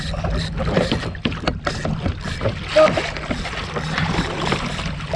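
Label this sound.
fishing tackle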